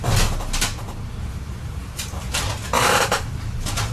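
Cardboard trading cards from a 1981 Topps football pack being slid and shuffled in the hands: a few short rustles, the longest about three seconds in.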